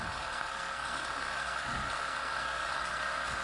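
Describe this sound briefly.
Electric vacuum pump of an automatic vacuum food-storage box running, a steady whirring hum that grows slightly louder as it draws the air out of the sealed chamber.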